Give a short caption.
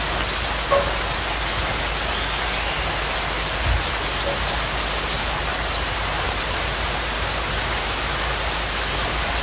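Steady rush of a mountain river tumbling over small waterfalls.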